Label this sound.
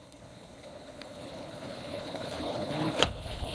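balloon burner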